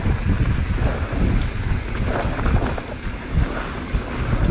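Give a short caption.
Wind buffeting the microphone over the rumble of mountain bike tyres on a dirt singletrack descent, with frequent small knocks and rattles from bumps in the trail.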